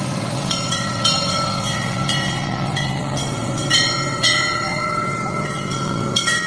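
Large rope-pulled bells on pedal parade carts clanging, struck irregularly many times, each stroke ringing on; the loudest comes about three and a half seconds in. A small lawn tractor engine runs steadily underneath.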